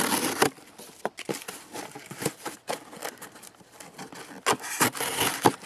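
An LT Wright Coyote, a small D2 steel fixed-blade knife, slicing through a cardboard box: a scratchy rasp of blade through cardboard in the first second, scattered ticks, and another rasping stretch near the end.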